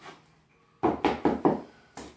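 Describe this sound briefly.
Hand trowel scraping and smoothing floor leveling compound over a subfloor in short strokes, with a few knocks.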